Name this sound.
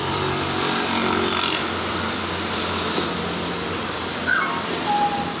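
vehicle engine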